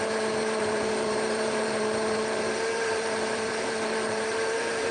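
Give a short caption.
Small personal blender's motor running, packed full of a thick green smoothie.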